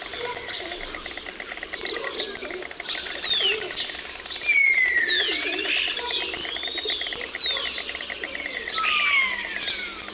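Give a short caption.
A dense chorus of many small birds chirping and whistling at once.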